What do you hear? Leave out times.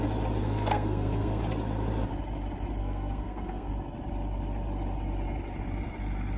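Diesel engine of a JCB 3DX backhoe loader running steadily as it works.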